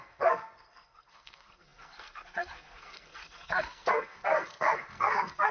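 Doberman barking: a bark or two at first, then after a pause of about three seconds a fast run of barks, two or three a second.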